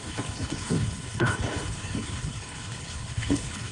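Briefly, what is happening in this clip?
Shredded cabbage, carrot and cauliflower frying in a granite-coated pan, sizzling while a wooden spatula stirs and scrapes them.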